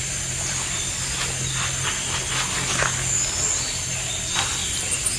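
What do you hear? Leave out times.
Steady high-pitched drone of forest insects, with short high chirps dotted through it.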